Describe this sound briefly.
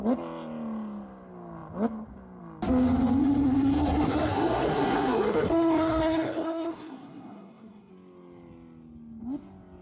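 Porsche 992 GT3's 4.0-litre flat-six through a SOUL competition race exhaust. It gives a few quick throttle blips.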